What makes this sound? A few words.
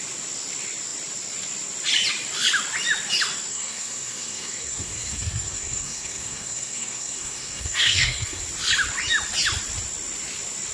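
birds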